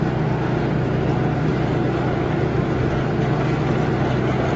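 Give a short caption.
Steady outdoor background rumble with a constant low hum underneath and no distinct events.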